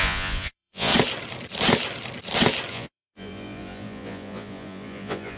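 Slime being handled, with wet crackling and tearing sounds. In the middle come three loud crackling bursts about three-quarters of a second apart, then quieter stretching of slime pulled from a tub, over a faint steady hum.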